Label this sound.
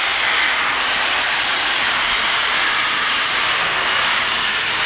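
steam locomotive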